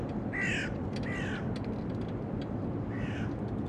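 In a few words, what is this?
crow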